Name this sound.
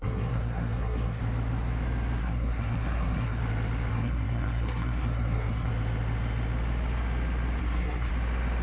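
diesel engine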